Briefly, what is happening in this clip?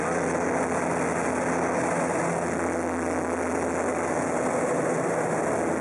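Super Decathlon's four-cylinder Lycoming engine and propeller running steadily in flight, heard from the cockpit over rushing air noise. The engine note shifts up and down in pitch several times through aerobatic manoeuvres.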